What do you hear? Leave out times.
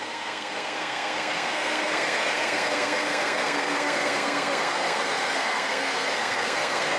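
Electric local train on the JR Utsunomiya Line passing on the track.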